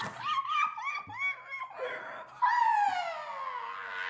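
High-pitched laughing and shrieking: a run of quick rising-and-falling laugh bursts, then one long shriek that slides steadily down in pitch about two and a half seconds in.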